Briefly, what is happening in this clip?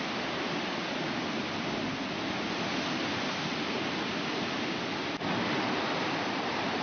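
Heavy ocean surf breaking against volcanic rocks: a steady, loud rush of white water.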